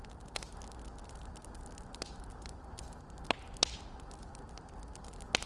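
Potatoes being set into a metal cooking pot of meat and vegetables: a few short, sharp clicks over a faint steady hiss, the loudest two close together about three and a half seconds in and one more near the end.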